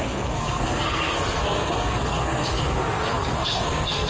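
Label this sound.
bird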